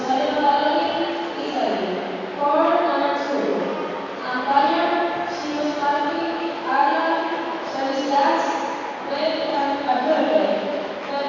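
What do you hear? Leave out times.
Steady murmur of a large indoor hall.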